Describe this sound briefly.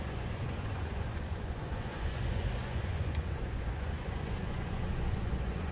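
Indistinct, low conversation among several people over a steady low rumble.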